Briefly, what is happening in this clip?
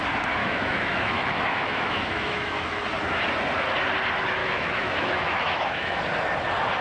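Bombardier CRJ regional jet's twin rear-mounted turbofans landing: a steady jet rush with a whine that falls slowly in pitch.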